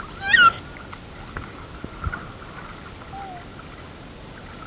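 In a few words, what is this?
baby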